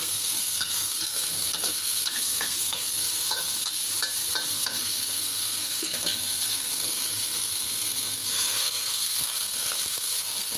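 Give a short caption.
Minced meat sizzling in hot oil in a wok, with a spatula scraping and clicking against the pan as it is stir-fried. The sizzle is a steady hiss, and the spatula strokes come irregularly throughout.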